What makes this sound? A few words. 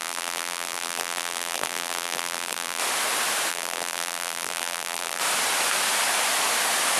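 stream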